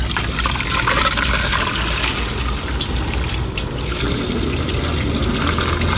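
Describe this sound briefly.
Used cooking oil being poured from a glass jar into a galvanized metal tub, trickling and splashing into the oil already in it.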